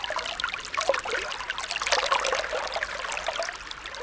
river Drava, Loka - stone and river
new (from winter 2015) artificial water canal in the old river bed, rapids flow, river waves